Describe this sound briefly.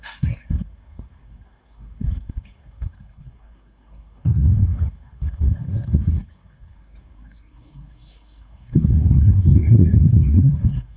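Wind buffeting the microphone in irregular low gusts.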